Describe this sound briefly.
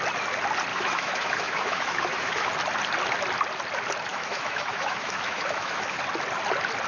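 Steady splashing of water pouring from a sheet-waterfall spillway into a koi pond.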